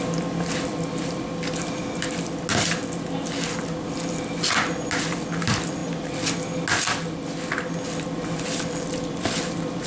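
Metal spoon stirring and scraping a mixture of minced fish and green onion in a plastic bowl: soft wet squishing with irregular sharp clicks where the spoon knocks the bowl.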